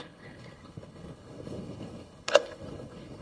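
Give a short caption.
Small hand ratchet with a socket clicking in short, irregular runs as bolts on a plastic spark plug cover are snugged down, with a few louder sharp clicks along the way.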